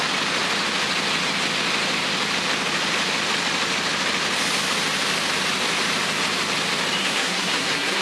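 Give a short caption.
Car engines idling in a line of slow street traffic.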